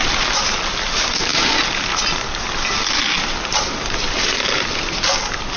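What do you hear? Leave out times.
Good King Henry seed heads being stripped off their stalks by hand. The stems and leaves give a run of short, irregular dry rustles and crackles, and seeds and bits of leaf drop into an enamel bowl.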